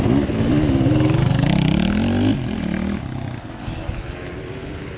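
Off-road race motorcycle engine revving: its pitch wavers up and down and climbs for the first two and a half seconds, then drops back to a lower, quieter run.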